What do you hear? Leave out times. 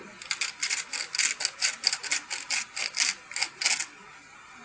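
Hand-twisted burr spice mills grinding.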